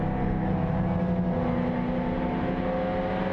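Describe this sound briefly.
HSV Clubsport race car's V8 engine, heard from inside the cabin, running hard under load, its pitch climbing through the revs and dropping back at several gear changes.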